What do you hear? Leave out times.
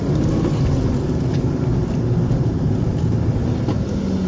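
Cargo van engine and road noise heard from inside the cab while driving slowly through town.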